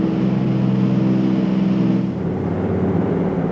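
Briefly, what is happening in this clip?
A woman's gasping breaths, four in a row.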